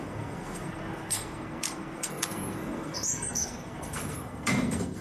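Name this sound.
elevator door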